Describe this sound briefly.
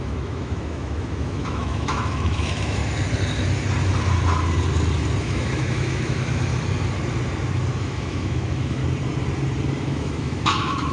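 Roadside street ambience: a steady low rumble of passing car traffic.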